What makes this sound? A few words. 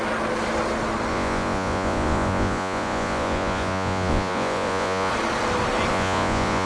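crane engine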